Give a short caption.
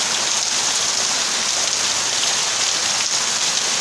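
Heavy rain pouring down steadily, a dense, even hiss that never lets up.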